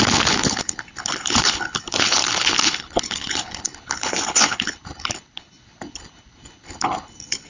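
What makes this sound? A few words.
plastic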